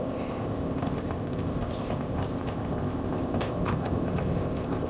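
A car rolling slowly, heard from inside the cabin: low, steady engine and tyre noise as it turns onto a dirt and gravel drive, with a few sharp clicks, the loudest about four seconds in.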